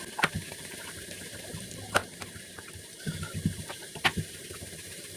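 Sweet maida puris deep-frying in hot oil, a steady sizzle with a few sharp pops as the puris puff up.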